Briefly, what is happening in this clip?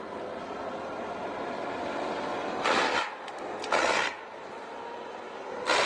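Excavator-mounted rotary mulching head spinning with a steady machine whine and chewing down a standing tree trunk, with repeated short, loud bursts of grinding and chipping as the teeth bite into the wood.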